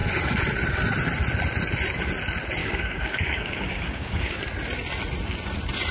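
Steady rush of wind over the microphone while riding a bicycle, mixed with the rolling noise of the tyres.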